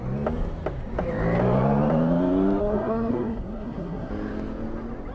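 A motor vehicle's engine accelerating, its pitch rising for about two seconds and then dropping away, over a steady low hum. Short metallic clicks of spanners on the brake master cylinder fittings come throughout.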